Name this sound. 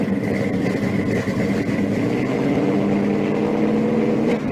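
engine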